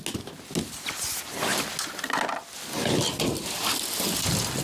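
Sheet-metal siding being pried and pulled off a truck camper's rotted wooden front framing: a series of sharp knocks and clicks, with longer scraping, crumpling stretches about three seconds in and again near the end.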